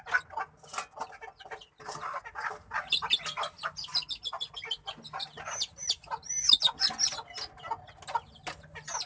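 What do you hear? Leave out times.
Chickens clucking.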